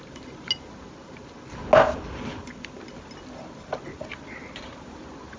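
Light clicks of chopsticks against ceramic bowls, with one loud sharp knock of tableware about two seconds in that rings briefly.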